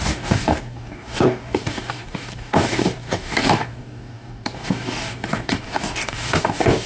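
Stiff paper shopping bag rustling and crackling as a hand reaches in and handles what is inside: about seven separate sharp crinkles and knocks with quiet gaps between.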